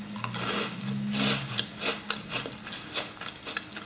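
A crisp chocolate-filled sandwich biscuit (Príncipe) bitten into and chewed: a run of small crunches and crackles.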